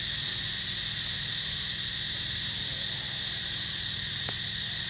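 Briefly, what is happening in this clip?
Steady high-pitched droning of insects in the trees, unchanging throughout, over a low steady rumble.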